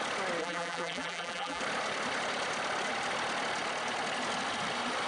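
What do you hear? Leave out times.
Evinrude 25 hp two-stroke outboard engine running steadily just after a cold start, with its thermostat fitted and still warming up toward opening.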